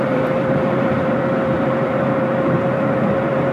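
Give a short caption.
A Ferrari's engine heard from inside the cabin, pulling hard under acceleration with rising pitch.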